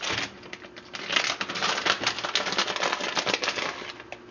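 Plastic bag of shredded cheese crinkling and rustling as a hand reaches in and pulls out a handful, a dense run of crackles that dies away about four seconds in.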